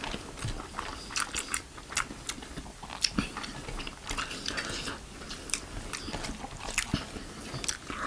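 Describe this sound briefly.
Close-miked eating sounds: a man chewing and lip-smacking mouthfuls of yellow rice and chicken gravy eaten by hand, as many small irregular wet clicks and smacks.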